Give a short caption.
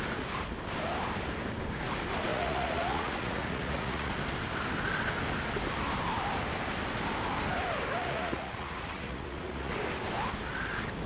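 Touring motorcycle cruising on the open road: a steady rush of wind over the camera's microphone, with the engine running underneath.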